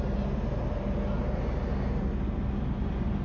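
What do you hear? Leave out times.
A car ferry's engines running with a steady low drone, very loud on the open deck, mixed with wind blowing over the microphone.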